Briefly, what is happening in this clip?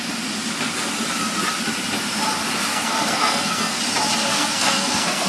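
Steam-hauled passenger train rolling past: the ČSD class 498.1 'Albatros' steam locomotive and its coaches, wheels clicking over the rail joints.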